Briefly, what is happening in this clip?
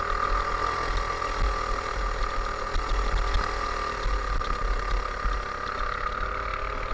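Go-kart engine running hard on track, its pitch rising and falling over and over as the kart accelerates out of corners and slows into them. A heavy low rumble lies underneath throughout.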